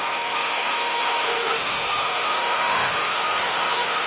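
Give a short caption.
Handheld electric rotary carving tool running at high speed with a steady whine.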